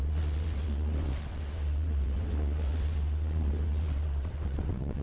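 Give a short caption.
Wind buffeting the microphone in a deep, steady rumble over the wash of the sea around a small boat.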